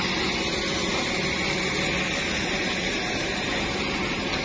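A heavy diesel truck engine idling steadily, with rain falling.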